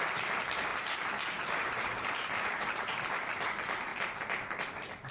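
Audience applauding, with many hands clapping at once, fading near the end.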